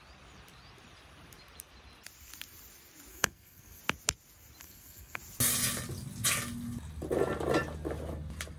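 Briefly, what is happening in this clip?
Scattered metal clinks and knocks of a wire grill grate and a steel kettle being handled on a folding camp fire pit.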